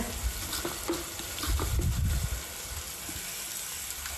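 A metal spoon clicks a few times against an aluminium cooking pot while ingredients are dropped in, with a short low rumble about two seconds in. After that there is a faint steady hiss.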